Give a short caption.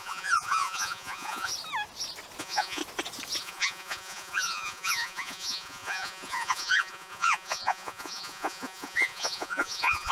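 Several young puppies whimpering and yipping.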